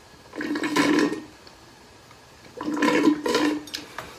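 Slurping through a straw at the bottom of a nearly empty glass jug, drink and air sucked up together with a gurgle, twice.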